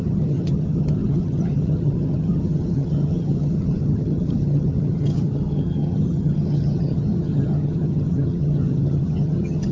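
Steady low rumble of an airliner's engines and rushing air, heard inside the passenger cabin during the final descent to land.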